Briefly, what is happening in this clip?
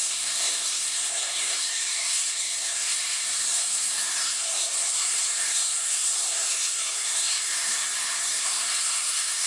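A few handling clicks.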